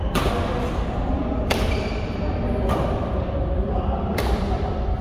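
Badminton rackets striking a shuttlecock in rallies: five sharp smacks about a second apart, each ringing briefly in the echoing hall, with a few short high shoe squeaks on the court floor.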